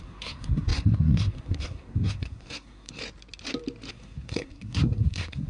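Hand pepper mill being twisted to grind black pepper: a run of quick grinding, ratchet-like clicks, a few per second, with low handling knocks.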